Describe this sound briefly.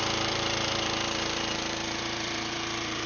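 Lawn mower engine running steadily on gasoline vapor from a bubbler vaporizer.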